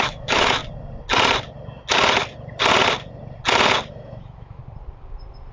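Gel blaster firing six single shots at a steady pace, about one every 0.7 s. Each shot is a brief buzzing snap. The shots stop about 4 s in.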